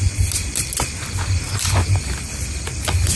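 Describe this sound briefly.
Dry firewood tipped out of its container onto the ground.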